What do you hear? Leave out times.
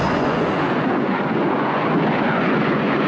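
Steady roar of a military aircraft's engines, a continuous noise without separate blasts or shots.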